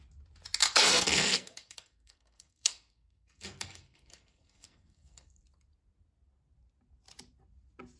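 Loose book pages being handled on a dresser top: a long paper rustle about half a second in, then a sharp click and a shorter rustle, and a few light taps near the end.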